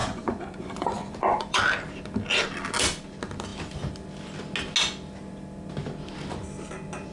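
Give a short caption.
Kitchen utensils being handled on a wooden board: scattered clinks and knocks of a knife, a stainless steel bowl and a mesh sieve.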